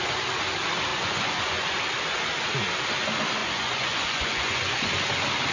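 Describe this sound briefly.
Steady hissing rolling noise of H0 model trains running on the layout's track: many metal wheels on rails, with the whirr of their motors.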